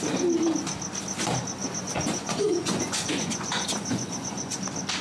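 Cricket chirping: a high, evenly pulsed chirp that keeps on steadily, with a few faint knocks scattered through it.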